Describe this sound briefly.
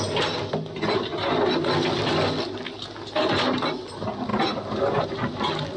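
A tracked JCB excavator's diesel engine runs steadily under load while its steel bucket scrapes and knocks against rock, with stones clattering and tumbling down in irregular bursts throughout.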